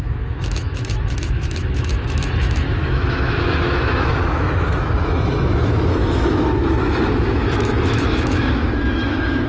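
Airliner jet engine noise: a loud, continuous rumble that swells to a peak about six and a half seconds in, then begins to ease.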